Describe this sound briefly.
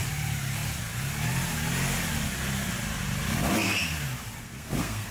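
BMW R 1200 GS boxer-twin engine running at low revs as the motorcycle rolls slowly, the revs rising and falling with the throttle.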